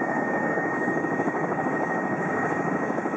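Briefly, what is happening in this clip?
Helicopter rotor and engine heard from inside the cabin as it comes down and lands on grass: loud, steady running noise with a high, steady whine through it.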